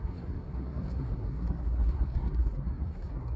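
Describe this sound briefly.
Box-body Chevrolet Caprice driving, heard inside the cabin: a steady low rumble of engine and road noise.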